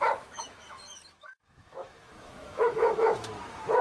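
A dog barking in short bursts: a couple of barks at the start, then a quick run of barks about three seconds in.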